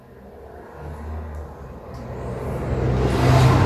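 A road vehicle passing, its rumble growing steadily louder and loudest near the end.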